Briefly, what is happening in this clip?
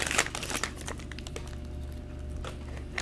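Crinkling of an MRE's plastic-laminate accessory-pack pouch as it is handled and opened, in irregular rustles.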